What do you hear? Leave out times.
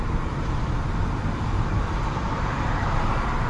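Steady road and engine noise of a car driving on a multi-lane road, heard from inside the cabin. It swells a few times as the car goes along and traffic passes.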